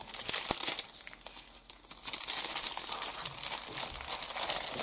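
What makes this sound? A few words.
plastic bag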